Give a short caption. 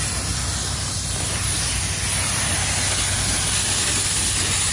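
Compressed-air paint spray gun hissing as it sprays paint in long passes.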